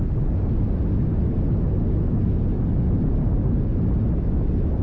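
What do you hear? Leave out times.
Steady roar of wind and motorcycle running noise on a camera riding on a Yamaha Tracer 9, loud and unchanging, with no distinct engine note standing out.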